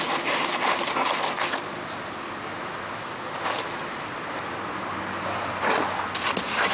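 Dogs digging in loose sand with their front paws: a run of quick scratching rasps, a quieter stretch in the middle, then a louder rasp about five and a half seconds in and more scratching near the end.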